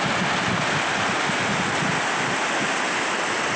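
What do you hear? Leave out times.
Steady rush of water from a waterfall at the lake's edge, with occasional brief gusts of wind buffeting the microphone.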